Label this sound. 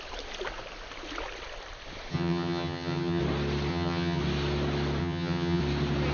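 outboard motor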